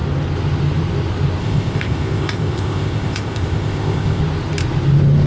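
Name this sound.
phone housing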